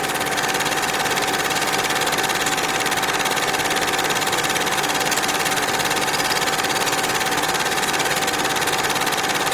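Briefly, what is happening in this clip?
Steady mechanical whir with a constant hum tone, unchanging throughout.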